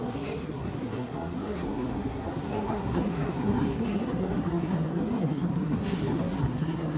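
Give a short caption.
SMRT C151 metro train running between stations, heard from inside the carriage.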